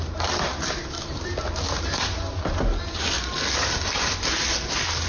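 Gloved hands handling a cardboard trading-card hobby box and its packaging: a few sharp clicks and taps, then a stretch of crinkling and rustling.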